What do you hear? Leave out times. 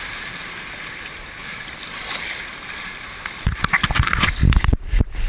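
Rushing river rapids, muffled as heard through a GoPro's waterproof housing, with the board and camera awash in the current.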